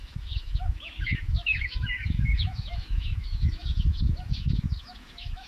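A chorus of many small birds chirping and calling together, dense short high chirps overlapping throughout. Under it a low rumble that stops about four and a half seconds in.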